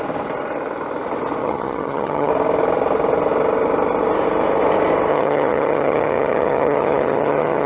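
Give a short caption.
Suzuki DR650's single-cylinder engine running as the motorcycle rides on a dirt road.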